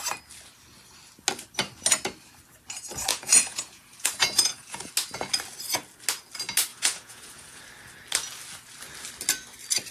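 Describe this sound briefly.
Stainless steel hollow-handle knives clinking against each other and knocking into the slots of a knife block as they are set in place: scattered clicks and clinks.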